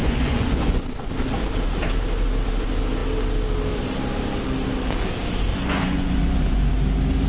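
Diesel bus engine running as the bus drives, heard from on board as a loud, steady low rumble. The engine note rises about five and a half seconds in.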